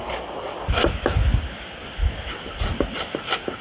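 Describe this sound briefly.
Cleaver slicing the skin off a pineapple: a few sharp knocks of the blade on the chopping block with lighter cutting ticks between.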